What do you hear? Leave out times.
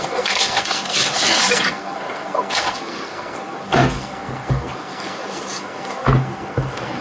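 Clear plastic protective film crinkling and rustling as it is pulled off a Dell XPS 13 laptop, among many sharp clicks and crackles.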